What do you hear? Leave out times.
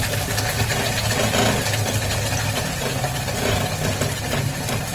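Thick ground gravy sizzling steadily as it is poured into hot ghee in a kadai, with a low hum that comes and goes underneath.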